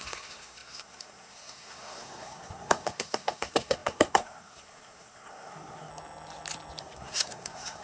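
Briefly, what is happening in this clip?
Hands handling small silicone and foam slime toys.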